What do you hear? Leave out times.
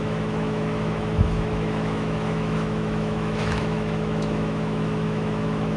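Steady mechanical appliance hum made of several held tones.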